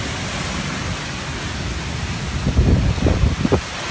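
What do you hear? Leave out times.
Heavy wind-driven rain in a severe thunderstorm: a steady rush of rain and wind.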